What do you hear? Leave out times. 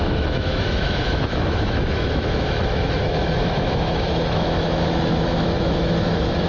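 Honda CT125's single-cylinder four-stroke engine running steadily under way on a dirt track, with an even rush of riding noise over the engine note.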